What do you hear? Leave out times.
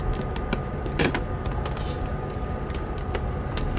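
Clear plastic film being peeled and crumpled off a phone box.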